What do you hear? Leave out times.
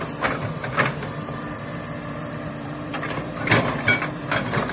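Komatsu hydraulic excavator's diesel engine running steadily.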